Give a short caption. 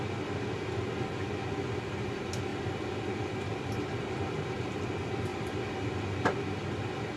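Steady noise of seafood cooking in a covered steel wok on the stove, with a few small pops.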